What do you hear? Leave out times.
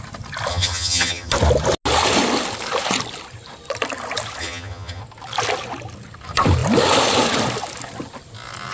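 Oar strokes in lake water as a small bamboo-framed boat is rowed.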